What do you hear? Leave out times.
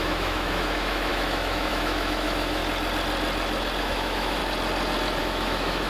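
John Deere 7920 tractor's six-cylinder diesel engine idling steadily.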